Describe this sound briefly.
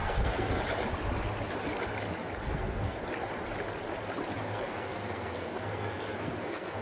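River current rushing and gurgling, with a low rumble underneath.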